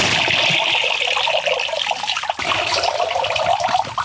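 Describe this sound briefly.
Water trickling and splashing back into an aluminium basin as handfuls of soaked glutinous rice are lifted out and drained.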